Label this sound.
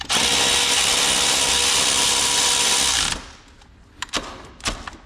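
cordless ratchet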